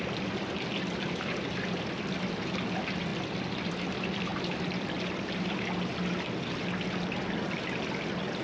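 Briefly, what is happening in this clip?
Water running down a tiled stepped cascade fountain, a steady trickling with a low hum underneath.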